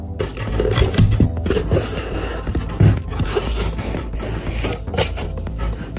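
A taped cardboard shipping box being opened: packing tape tearing and cardboard flaps scraping and rustling, with a sharp knock about three seconds in.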